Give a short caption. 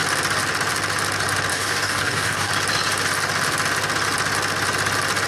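Steady mechanical running noise with a constant low hum, unchanging throughout, with no engine revving up or cars passing by.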